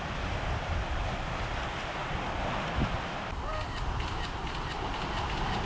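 Wind buffeting the microphone over waves washing onto a rocky shore: a steady rushing noise with a heavy, uneven low rumble.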